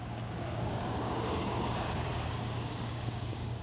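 An EMS SUV driving past without a siren: engine and tyre noise swelling to a peak about two seconds in, then fading, over a steady low hum.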